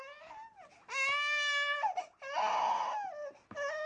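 Five-month-old baby fussing and crying while lying on her tummy, in a string of wailing cries of about a second each, one rougher and raspier in the middle and another starting near the end.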